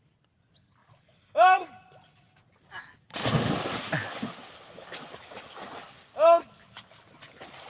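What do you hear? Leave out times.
A person jumping from a pier into the sea.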